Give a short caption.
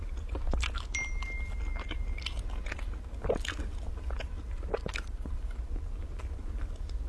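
Close mouth sounds of a person biting and chewing soft, flaky pastry buns: scattered clicks and light crunches at an uneven pace over a steady low hum.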